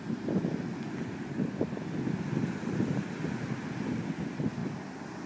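Ocean surf washing up the beach, a steady rushing wash, with wind buffeting the microphone in irregular gusts.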